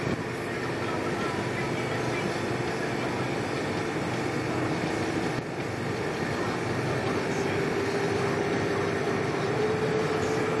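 Steady road and engine noise inside a moving car's cabin, with a low hum that rises slightly in pitch about two-thirds of the way through.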